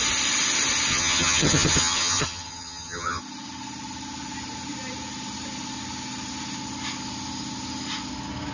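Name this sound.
plasma cutter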